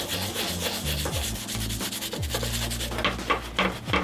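Small bristle dauber brush scrubbing saddle soap into a leather harness strap: a steady scratchy rubbing, with a run of sharper, quicker strokes about four a second near the end.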